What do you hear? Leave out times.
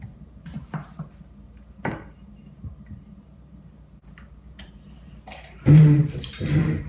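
Small hard objects being handled on a table.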